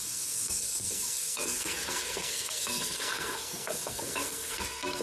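Mutton pieces sizzling in hot oil with ginger-garlic paste in a stainless steel pot, being browned (bhuna). A wooden spatula stirs them, scraping and knocking against the pot, with the knocks coming more often from about one and a half seconds in.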